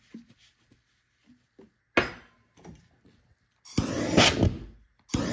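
Small clicks and knocks, then a sharp knock about two seconds in as a lidded glass jar is set down on a workbench, followed by two loud, rough noisy bursts of about a second each near the end.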